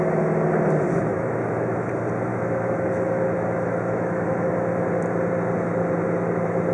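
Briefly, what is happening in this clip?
Diesel railcar engine running under power, heard from inside the passenger cabin as a steady drone over rail and running noise.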